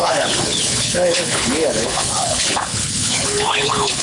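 People talking, their voices overlapping, over a steady hissing background noise.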